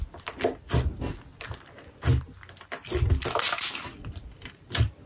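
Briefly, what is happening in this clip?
Clear slime packed with small plastic star mix-ins being stretched and pressed by hand, giving sharp bubble pops and crackling.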